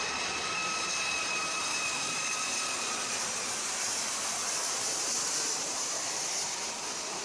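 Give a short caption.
Jet airliners' turbofan engines passing low overhead.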